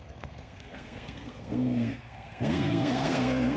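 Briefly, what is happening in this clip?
Off-road dirt bikes revving as they pass one after another.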